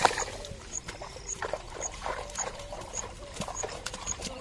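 Nylon cast net and dry grass rustling and crackling as hands pick through the tangled net, with a burst of crackling at the start and scattered small clicks after.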